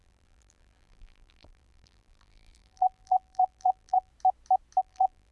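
Morse code dits from a software sine-wave code practice oscillator: a run of nine short beeps of one steady pitch, about four a second, starting about two and a half seconds in. Faint clicks come before them.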